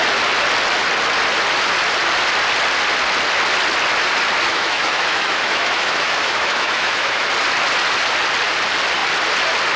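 A large audience applauding, loud and steady.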